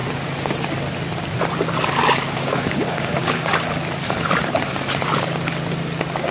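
Heavy rain falling on muddy standing water and wet grass: a steady hiss full of scattered drop ticks and small splashes, with one louder splash about two seconds in.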